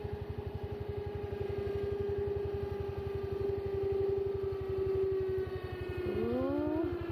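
A vehicle engine running steadily with a fast, even low pulse. It is most likely the vehicle taking up the strain on a rope strapped around a big log, to roll the log back over on a trailer.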